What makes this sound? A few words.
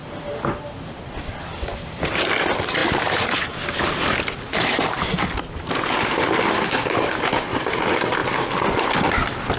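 paper rustling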